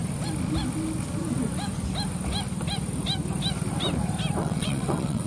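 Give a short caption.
Whistling ducks calling.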